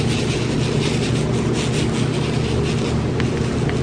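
Round diamond-painting drills rattling and sliding in a plastic sorting tray as it is shaken back and forth to line them up into rows. The rattle stops about three seconds in, leaving a few light clicks of single drills.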